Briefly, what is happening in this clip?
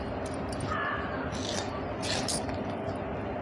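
Small knife cutting slices off a peeled raw green mango.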